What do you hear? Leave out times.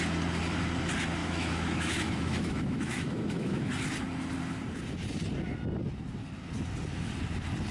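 Deutz 6160P tractor engine running steadily under load while it pulls a Lely Welger RP 245 Profi baler-wrapper that is baling silage.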